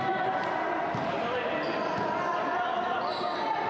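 A basketball bouncing on a court amid indistinct voices from players and onlookers.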